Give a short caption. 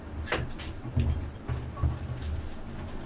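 Scattered knocks, clicks and clatter of hand tools and metal parts being handled and set down.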